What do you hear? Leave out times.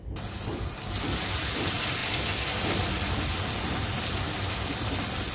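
Flour-breaded chicken fillets frying in hot oil in a frying pan.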